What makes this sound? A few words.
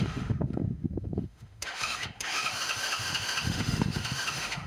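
moped engine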